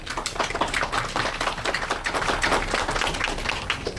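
Small audience applauding: a dense patter of separate hand claps.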